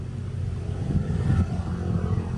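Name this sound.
engine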